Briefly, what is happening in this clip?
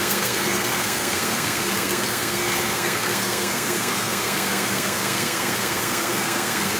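Large Champion commercial dishwashing machine running: a steady, unbroken rush with a constant hum under it.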